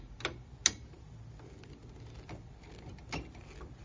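A screwdriver tip clicking and tapping against the metal print head of an Epson LQ-2190 dot matrix printer, a few sharp ticks. The loudest comes a little under a second in, with another just past three seconds.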